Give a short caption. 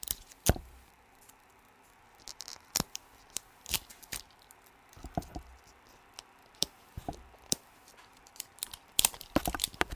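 Plastic wrapper being torn and peeled off a Zuru Mini Brands capsule ball. It starts as scattered clicks and small crinkles.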